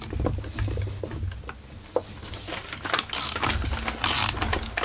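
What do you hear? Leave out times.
Metal clinks, knocks and scrapes of a three-arm puller and wrench being worked on the flywheel of a Husqvarna 44 chainsaw, with the puller hard to get a grip with on the stuck flywheel.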